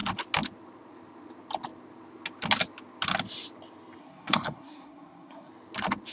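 Typing on a computer keyboard: a dozen or so short, sharp key clicks at irregular intervals, some in quick little runs, over a faint steady hum.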